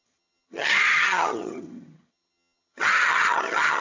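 Leopard giving two loud, harsh calls. The first comes about a second in, falls in pitch and fades; the second starts near the end.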